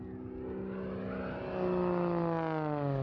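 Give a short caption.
Extra 330SC aerobatic plane's Lycoming six-cylinder engine and three-blade propeller droning through a smoke-trailing dive.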